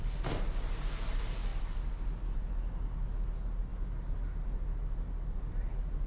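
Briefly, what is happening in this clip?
Steady low rumble on a cruise ship's upper deck.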